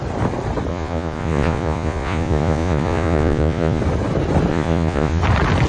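Wind buffeting the microphone of a motorcycle moving at highway speed, a continuous rushing noise that grows louder towards the end.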